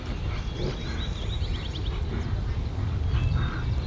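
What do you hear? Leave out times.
Wild birds calling around the arena.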